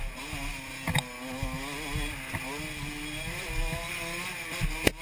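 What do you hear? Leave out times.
Dirt bike engine revving up and down through the throttle on a rough trail.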